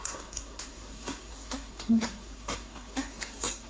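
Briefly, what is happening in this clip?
Close-miked mouth sounds of a person eating: soft chewing of roast turkey meat with scattered wet clicks and smacks.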